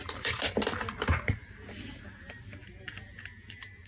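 Press-on fake nails and a small plastic case clicking and tapping as they are handled: several sharp clicks in the first second and a half, a few faint ones near the end.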